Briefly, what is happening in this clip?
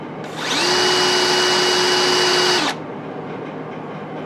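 Handheld electric drill spinning a red Scotch-Brite abrasive disc pressed onto a metal gauge panel to engine-turn a swirl pattern.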